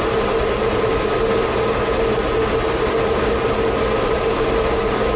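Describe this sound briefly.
Steady electrical hum with a constant mid-pitched tone and some fainter higher ones over a low hiss, unchanged throughout.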